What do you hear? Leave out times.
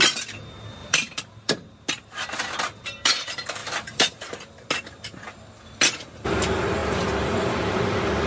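Pieces of cast-iron scrap clanking and clinking against each other in a run of sharp knocks.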